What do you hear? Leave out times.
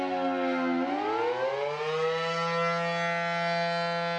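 Federal Signal SD-10 outdoor warning siren sounding the attack signal.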